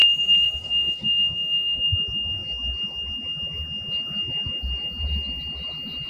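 Tingsha cymbals ringing out after a single strike, one clear high tone slowly fading away over about seven seconds.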